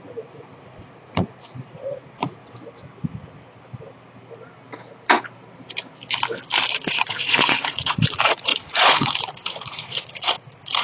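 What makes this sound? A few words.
foil wrapper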